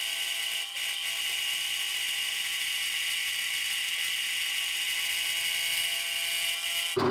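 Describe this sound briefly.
Pillar drill running with a cutter side-milling a metal part as the table is swung by hand around the pillar.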